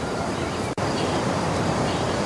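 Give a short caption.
Birds chirping and calling over a steady background hiss.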